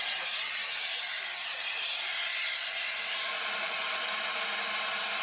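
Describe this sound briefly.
LNER Class A4 steam locomotive standing at the platform with steam hissing steadily.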